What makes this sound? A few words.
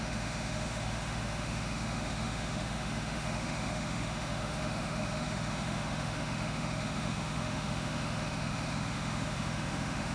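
vibration roller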